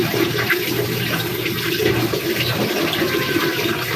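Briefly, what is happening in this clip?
Steady rushing noise like water running from a tap.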